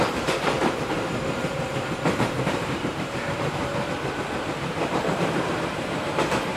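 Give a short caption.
Running sound of a Tobu 800 series electric motor car (MoHa 804-2) between stations: a steady rumble with rail-joint clickety-clack and a thin motor whine.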